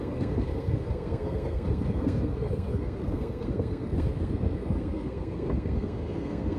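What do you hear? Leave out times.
Indian passenger express train running, heard from the open door of a coach: a steady rumble of wheels on rail.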